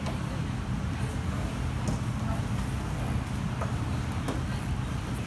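Steady low rumble with a few faint, short knocks scattered through it.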